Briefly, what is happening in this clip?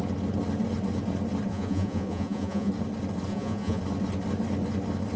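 Pickup truck's engine cold-starting.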